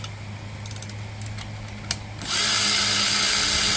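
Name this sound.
cordless ratchet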